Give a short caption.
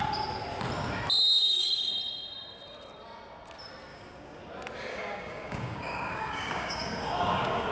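Basketball game in a large sports hall: a basketball bouncing on the hardwood court amid players' voices, with the hall's echo.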